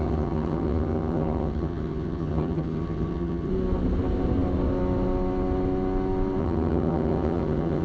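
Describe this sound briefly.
Kawasaki ZX-10R's inline-four engine heard from the rider's seat over wind rush.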